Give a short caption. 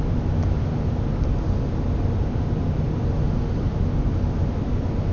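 Steady low hum and hiss of room background noise, with a few faint clicks of laptop keys being typed.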